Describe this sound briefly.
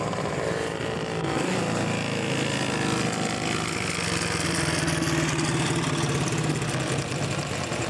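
Classic motorcycle engines running hard on a race circuit.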